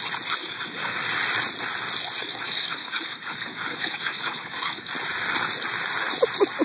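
Water jetting from a garden hose nozzle, splashing steadily against a dog's muzzle and the grass as the dog bites at the stream. About six and a half seconds in, there is a quick run of short high-pitched sounds.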